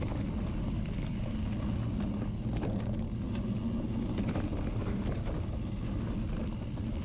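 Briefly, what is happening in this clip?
Steady wind buffeting on the microphone while moving fast along a dirt forest trail, with scattered small clicks and rattles.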